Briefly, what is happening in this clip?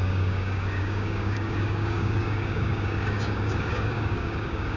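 Kobelco SK200 hydraulic excavator's diesel engine idling steadily with a low, even hum while the machine sits at rest.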